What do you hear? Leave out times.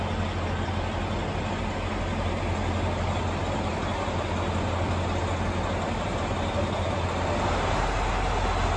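Diesel railcar engine idling.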